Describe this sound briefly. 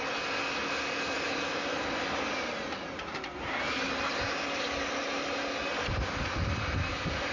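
Cordless Makita-style blower running hard: a rush of air with a high motor whine.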